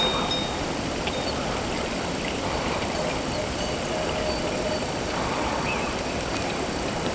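Steady outdoor background noise with faint, brief high ringing tones here and there, and a few light clicks near the end.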